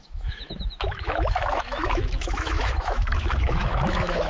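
Kayak paddle strokes in the water beside a Swift packboat: splashing and trickling that set in about a second in, after a sharp click.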